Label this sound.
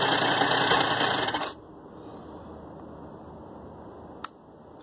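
scooter engine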